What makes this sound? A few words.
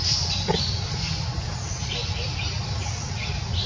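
animal calls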